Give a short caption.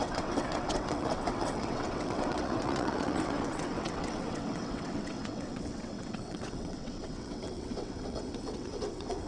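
Coal-fired ride-on live steam locomotive getting under way and running along the track, its wheels clattering with rapid clicking on the rails.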